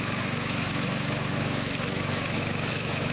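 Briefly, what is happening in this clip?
Weibang petrol rotary lawnmower engine running steadily as it is pushed across the lawn cutting grass.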